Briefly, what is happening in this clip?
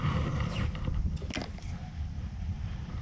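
Handling noise in a small fishing boat.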